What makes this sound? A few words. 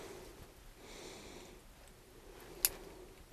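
breathing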